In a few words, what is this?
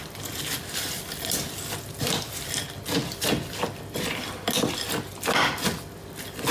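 spoon in bowl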